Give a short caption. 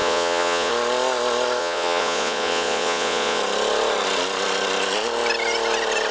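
Escort tractor's diesel engine running steadily as the tractor is driven.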